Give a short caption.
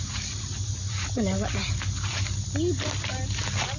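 Footsteps pushing through leaf litter and undergrowth, with many short irregular crackles of twigs and leaves, over a low steady rumble.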